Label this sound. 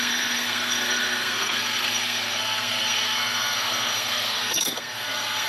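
truck door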